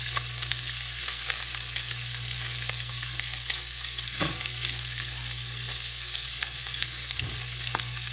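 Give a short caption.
Seasoned hybrid striped bass fillets searing in hot oil in a cast iron skillet: a steady frying sizzle with a few sharper pops, over a steady low hum.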